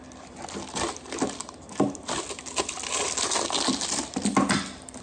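Snap-lock plastic lid being pressed and latched onto a glass storage container: a string of irregular clicks and knocks with some rustling, the two loudest near the end. The airtight lid fits very tightly and is hard to close.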